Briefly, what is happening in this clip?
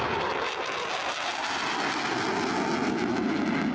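Eurofighter Typhoon FGR4's twin EJ200 turbofans, a loud steady jet rumble with a fine crackle as the fighter flies its display.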